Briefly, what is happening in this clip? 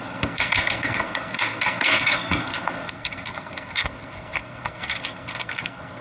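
Small metal nuts being threaded onto bolts by hand: light metallic clicks and ticks of nut, bolt and fingers against the wooden frame.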